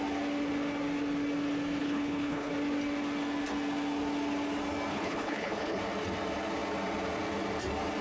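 Vacuum running steadily with a constant hum, its hose drawing spent glass blasting beads off the floor of a sandblast cabinet.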